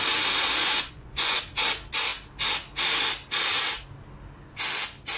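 Small aerosol can of glue-drying spray hissing in a series of spurts, about nine in all: most are brief, and the first and last run for close to a second. The spray is being used to dry freshly applied glue.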